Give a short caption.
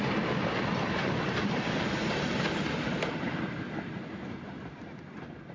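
Steam locomotive passing.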